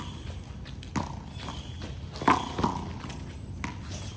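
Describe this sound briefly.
Small rubber handball being slapped by open hands and bouncing off a concrete wall and court: irregular sharp smacks.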